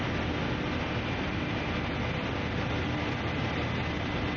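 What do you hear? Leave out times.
Running induction heat-treatment line for steel bars: steady machine noise with a constant high whine and lower hum.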